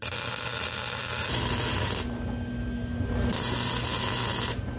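Arc welding on a car's transmission mount: two runs of crackling, hissing weld, the first about two seconds long and the second about a second, with a short pause between.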